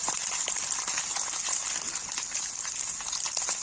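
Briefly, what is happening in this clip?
Indian mackerel frying in shallow oil on a flat pan over a wood fire: a steady sizzle with many small crackling pops.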